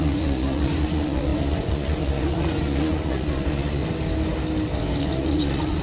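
Steady drone of a boat's engine running, with a humming tone that rises slightly a couple of seconds in and settles back near the end.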